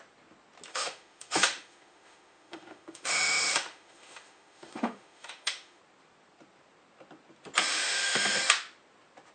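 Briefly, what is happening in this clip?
A small electric screwdriver whirs in three bursts.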